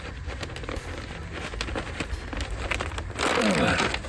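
Paper rustling and crinkling as a large paper pad is handled, then a sheet torn off the pad with a louder rip near the end.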